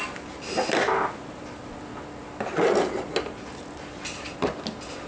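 A few short knocks and rustles of things being handled on a craft table, the loudest about half a second in.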